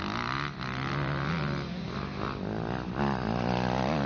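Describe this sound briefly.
Off-road dirt-bike engines racing on a cross-country track, revving up and dropping back again and again. At times more than one bike is heard at once.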